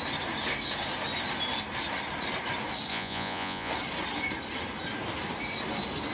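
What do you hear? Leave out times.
Crawler bulldozer working, a steady high metallic squeal and dense clanking from its steel tracks over the running engine.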